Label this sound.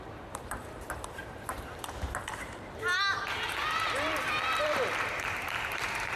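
table tennis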